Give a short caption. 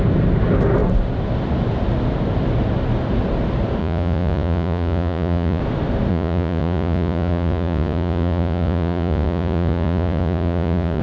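Steady road and tyre noise with engine hum inside a car cruising at highway speed.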